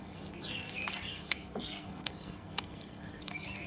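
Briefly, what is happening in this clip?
Dried okra pods being pulled apart by hand, with a few sharp clicks as the seeds drop into a drinking glass.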